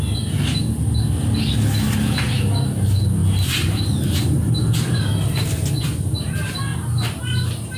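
A low steady rumble on the phone's microphone with scattered clicks, and small birds chirping a few times near the end.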